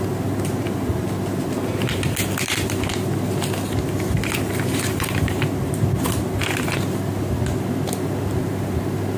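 Hands handling a plastic toy bubble gun and its packaging: scattered light clicks and taps, bunched about two seconds in and again around five to seven seconds, over a low steady hum.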